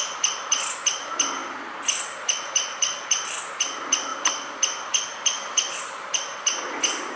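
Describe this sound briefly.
White-eared sibia calling.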